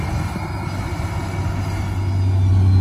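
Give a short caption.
Diesel engine of a LiuGong 4200 motor grader running steadily under load as the machine works over broken soil, a deep even drone.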